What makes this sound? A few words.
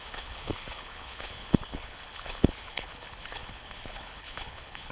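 footsteps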